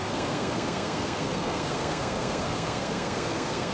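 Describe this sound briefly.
Waterfall close by: water pouring and cascading white over rock ledges, a steady, even rush of noise that does not change.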